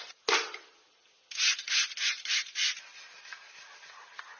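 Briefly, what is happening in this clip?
Close-up scrubbing and wiping sounds of car detailing: hands and brushes working soap foam over a wheel and tyre, and a microfiber towel rubbing a leather seat.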